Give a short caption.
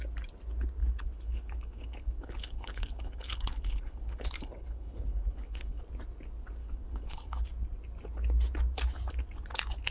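Close-up biting and chewing of crisp-crusted round pastry puffs: many short crunchy crackles coming quickly and irregularly, over a steady low hum.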